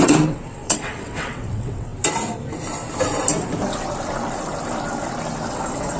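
A steel spoon scraping and clinking against a steel pot of cooked rice, with a quick run of sharp clinks at the start and single metal knocks about a half, two and three seconds in as a steel lid is set on the pot. After that comes a steady hiss of the chana curry simmering on the gas stove.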